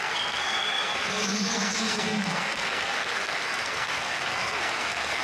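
Football stadium crowd applauding, with many voices swelling together briefly about one and a half seconds in.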